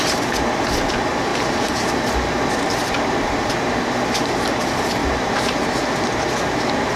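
Sheets of printed paper and thin vellum being handled and shuffled, with light scattered rustles and crinkles over a steady background hiss.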